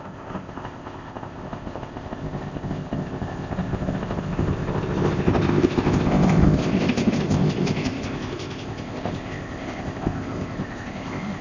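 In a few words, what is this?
steam train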